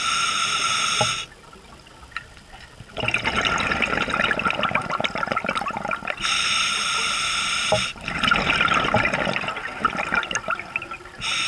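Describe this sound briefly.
Scuba diver breathing through an open-circuit regulator underwater: a short hissing inhalation.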